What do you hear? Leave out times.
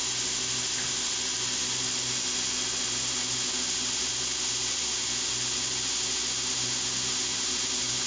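Knife-making belt grinder running steadily with no blade on the belt, giving a constant mechanical hum.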